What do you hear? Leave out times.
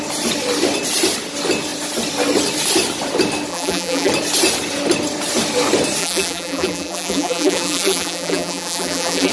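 A row of automatic double-station paper plate forming machines running together: a steady mechanical clatter of the forming presses cycling, with frequent short hisses and clicks.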